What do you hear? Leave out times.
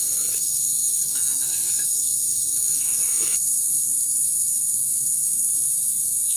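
Steady high-pitched buzzing of an insect chorus in the forest, its level jumping at each cut.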